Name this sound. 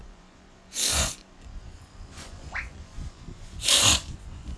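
breathing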